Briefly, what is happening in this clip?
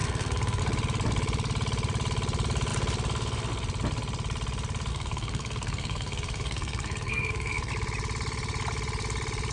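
Miniature model single-cylinder diesel engine starting and running, belt-driving a small mill.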